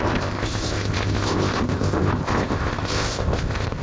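Fabric tackle bag and plastic lure packet being handled close to the microphone: a run of rustles and small clicks, over a low rumble of wind on the microphone.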